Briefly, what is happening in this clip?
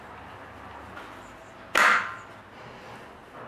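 A few soft knocks and one sharp knock as sofa cushions are handled.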